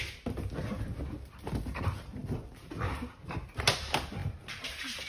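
A dog whimpering as it jumps about, with uneven thuds and a few sharp clicks from its paws landing on the floor and a bed.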